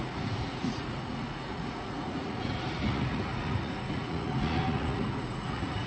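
Metal lathe running with its tool facing the end of a spinning steel ring, a steady mechanical noise of the spindle and the cut, with a thin high whine over it.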